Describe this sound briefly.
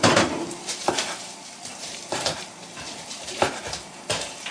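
Kitchen knife slicing through a rolled thin egg omelette on a wooden cutting board: a run of irregular knocks of the blade on the board.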